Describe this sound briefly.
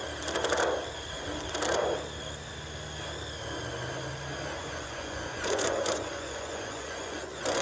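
Cordless drill spinning a paint-stripping attachment against the rusty steel of a car body panel, a continuous harsh scraping with the motor's hum underneath.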